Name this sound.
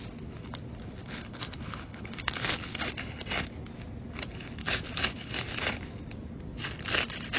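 seaweed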